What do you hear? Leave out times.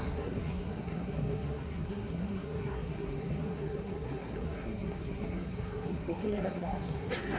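Airbus A320 engines at taxi power, heard inside the cabin: a steady low rumble with a constant humming tone over it.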